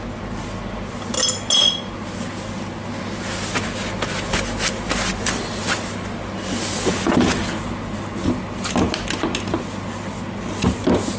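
Parts of a disassembled DeWalt DCH273 rotary hammer being handled and set down on a wooden workbench. About one and a half seconds in there are two sharp metallic clinks with a brief ring. Scattered knocks and rattles follow, the loudest about two-thirds of the way through and again shortly before the end.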